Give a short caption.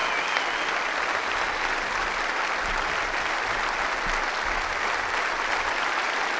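Large theatre audience applauding steadily, with a few faint shouts rising out of the clapping.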